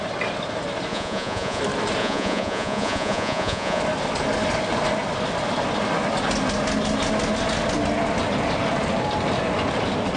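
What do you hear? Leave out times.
Small narrow-gauge locomotive running as it hauls a rake of steel tipper wagons, with the wheels clicking over the rail joints.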